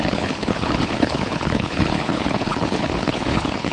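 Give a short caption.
Steady rain falling, with a dense run of close drop hits.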